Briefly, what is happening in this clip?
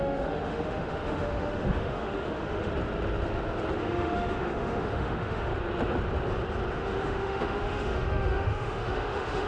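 Mototec 600W electric skateboard under way on rough, crack-sealed asphalt.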